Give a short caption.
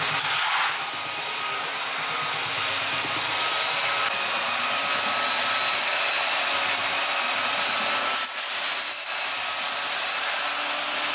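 Handheld electric belt sander running steadily over a wooden board.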